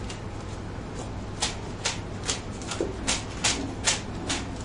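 Oiled fingertips pressing dimples into soft, sticky pide dough: a run of faint, quick sticky clicks, unevenly spaced at about two a second.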